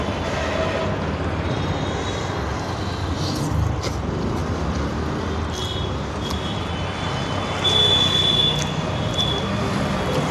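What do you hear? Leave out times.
Steady road traffic noise, a continuous hum of passing vehicles.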